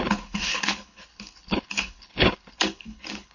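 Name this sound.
cat claws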